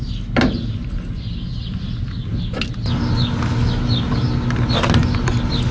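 A steady low machine hum with three sharp clicks or knocks spread through it, and a string of faint, short high chirps.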